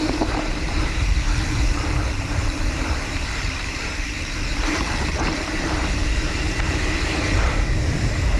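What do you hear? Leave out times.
Mountain bike riding fast down a dirt forest singletrack: wind rushing over the camera microphone, the tyres rolling and humming on the dirt, and the bike rattling and clattering over bumps all the way down.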